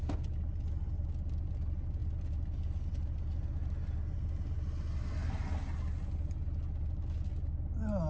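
Steady low rumble of a car running, heard from inside the cabin. About four and a half seconds in, a rushing hiss swells and fades.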